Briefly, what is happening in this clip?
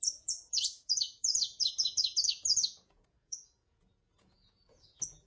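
Saffron finches calling and singing, the female calling and the male singing.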